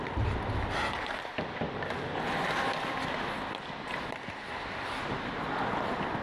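Ice hockey play close by: skate blades scraping and carving the ice, with sharp clacks of sticks and puck scattered throughout and a dull thump about half a second in.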